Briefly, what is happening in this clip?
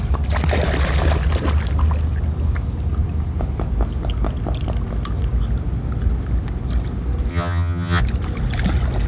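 Water splashing and sloshing as Jack Russell terriers swim and wade in shallow water, in several short bursts.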